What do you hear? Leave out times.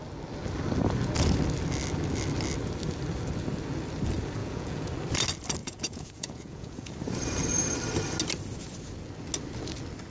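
Bicycle rolling on wet, rough asphalt.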